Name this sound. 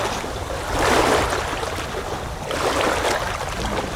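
waves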